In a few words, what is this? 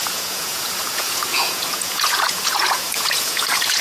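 water sloshing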